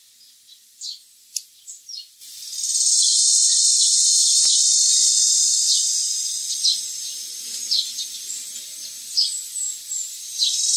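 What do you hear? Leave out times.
Eerie cry of a Philippine cicada species.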